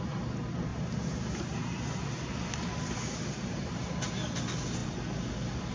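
Steady hum of city traffic, with a few faint clicks in the second half.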